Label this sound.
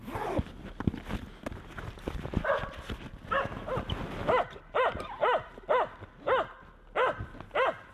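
dog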